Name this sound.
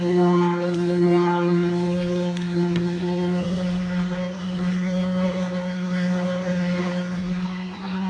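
machinery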